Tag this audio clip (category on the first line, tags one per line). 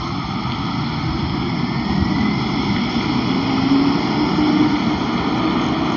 Sound effects > Vehicles
vehicle
drive
tram